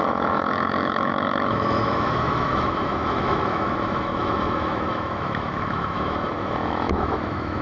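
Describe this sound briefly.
Honda CBR600 F4i inline-four engine running at road speed, heard from the rider's helmet camera with the engines of quad bikes riding alongside and ahead.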